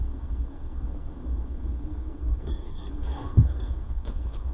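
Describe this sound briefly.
Small clicks and taps of hand-work: plastic rhinestones being handled and pressed against a stainless steel tumbler.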